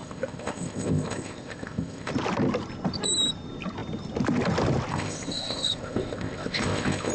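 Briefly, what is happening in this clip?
Wooden rowboat being rowed: oars knocking against the boat and splashing in the water, with short high chirps now and then.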